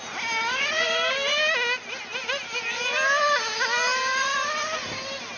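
Small nitro glow engine of an RC touring car (O.S. 12TG) running at high revs, its pitch climbing on the throttle and dropping off several times in a row.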